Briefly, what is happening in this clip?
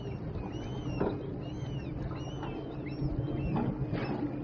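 Boat outboard motor idling with a steady low hum, with water knocking and slapping against the aluminium hull.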